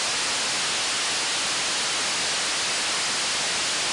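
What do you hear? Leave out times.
Korean launch vehicle 75-tonne kerosene–liquid-oxygen rocket engine firing on a test stand: a loud, steady rushing roar.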